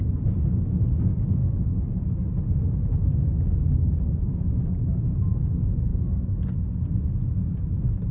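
Steady low road and engine rumble heard inside a moving car's cabin, with one short tick about six and a half seconds in.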